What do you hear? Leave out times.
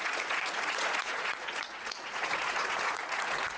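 Audience applauding: a steady patter of many hands clapping, with single louder claps standing out here and there.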